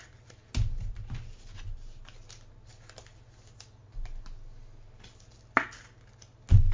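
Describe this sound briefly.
Handling noises from trading cards and their packaging being worked off-camera.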